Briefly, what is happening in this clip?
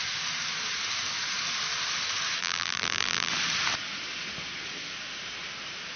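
N-gauge model trains, Kintetsu 8600 series and JR 201 series models, running on the layout's track: a steady high rushing of wheels on rails with a faint motor hum.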